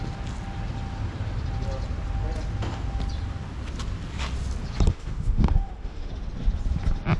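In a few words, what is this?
outdoor ambience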